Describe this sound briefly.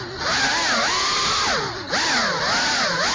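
GEPRC CineLog 35 cinewhoop FPV drone's brushless motors and ducted propellers whining, the pitch swooping up and down with the throttle.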